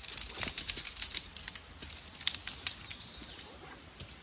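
Sections of a shock-corded tent pole clicking and rattling against each other as the folded pole is shaken out and fitted together. The clicks are irregular, with a few sharper snaps about two and a half seconds in.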